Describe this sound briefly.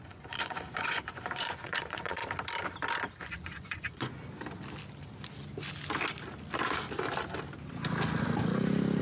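Hand tools working on the rusted steel of an old car door: scattered clicks, clinks and scrapes.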